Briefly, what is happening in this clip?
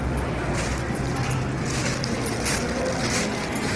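Indoor shopping mall ambience: indistinct background voices over a steady low hum, with occasional light clicks.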